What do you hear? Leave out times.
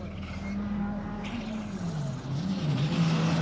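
Skoda Fabia R5 rally cars running hard on gravel stages, their turbocharged four-cylinder engines held at high revs.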